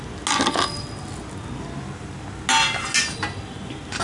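Fork clinking against a bowl while stirring beaten egg with spices, in two short bursts of quick clicks, about half a second in and near three seconds, and one more tap near the end.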